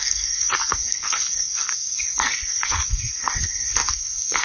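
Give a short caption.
Footsteps on a dirt forest trail at a walking pace, a few landing harder than the rest, over a steady high-pitched chorus of insects.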